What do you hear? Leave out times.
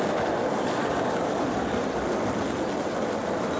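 Steady city street traffic noise at night.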